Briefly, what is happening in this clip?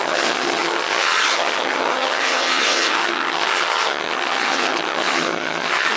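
Two drift cars in a tandem run: engines revving hard, their pitch rising and falling again and again, over a steady hiss of sliding tyres.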